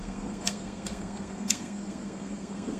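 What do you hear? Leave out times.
Close-miked eating sounds.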